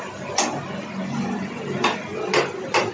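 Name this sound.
piston ring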